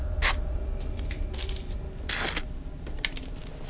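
Paper wrapper of an adhesive bandage being torn and peeled open: a series of short crinkling rips and clicks, the longest a little past halfway, over a low steady hum.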